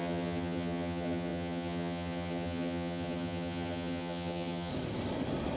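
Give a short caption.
Hot air balloon's propane burner firing overhead in a long, steady, loud blast.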